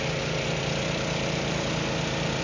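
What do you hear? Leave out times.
Small engine running steadily at a constant speed, powering the pumping of water out of a flooded mine pit.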